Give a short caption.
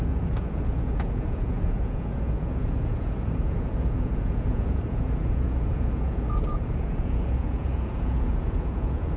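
Steady low rumble of engine and road noise inside the cab of a one-ton truck cruising on an expressway.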